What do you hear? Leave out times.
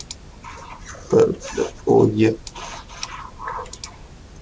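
A computer keyboard and mouse clicking in a few short, scattered clusters of keystrokes and clicks.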